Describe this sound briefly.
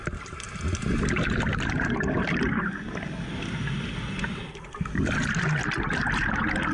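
Scuba regulator breathing heard underwater.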